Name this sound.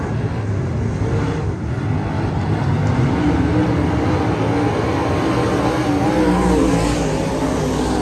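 race car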